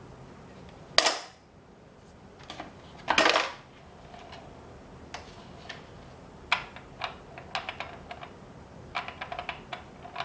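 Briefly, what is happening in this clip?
Hard plastic knocks and clicks from a plastic Minion character container and figure being handled: a small Minion figure is put inside and the crown-shaped lid shut.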